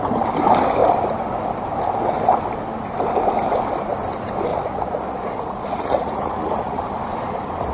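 Calm shallow seawater lapping and washing steadily, with a few small sharper splashes.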